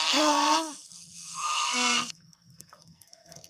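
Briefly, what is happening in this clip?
Cow mooing.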